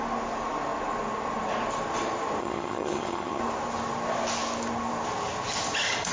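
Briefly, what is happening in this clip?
Schindler hydraulic elevator travelling, with a steady hum and held tones from the running pump and drive.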